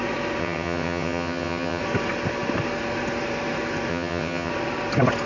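Steady low electrical hum with faint even tones, broken by a few light taps and, near the end, a louder knock and a smaller one as the circuit board is handled on the work mat.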